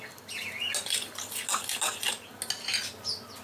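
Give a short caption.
A spoon stirring and scraping thick semolina batter in a bowl.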